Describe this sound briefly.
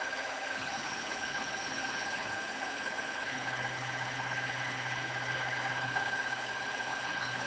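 Two light clicks.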